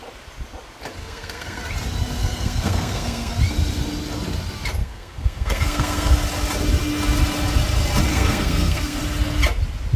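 A small electric power tool's motor running in two runs of about four seconds each, starting and stopping abruptly, with a brief pause between them.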